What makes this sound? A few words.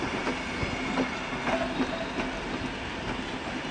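train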